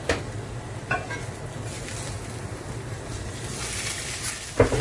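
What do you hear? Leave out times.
Squash slices sizzling in a very hot cast-iron skillet as they are turned with tongs.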